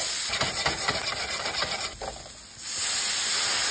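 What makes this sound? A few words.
knife chopping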